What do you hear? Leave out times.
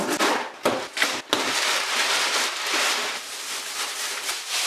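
Crumpled kraft packing paper and a plastic bag crackling and rustling as they are pulled out of a cardboard shipping box.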